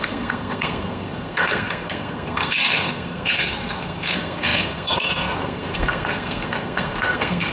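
Irregular metallic clicks and clanks, a dozen or so at uneven spacing, some with a short ring, like metal parts being handled or worked. No motor is running.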